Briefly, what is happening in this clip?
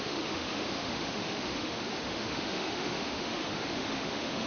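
The Pailón del Diablo waterfall pouring down: a steady, unbroken rush of falling water.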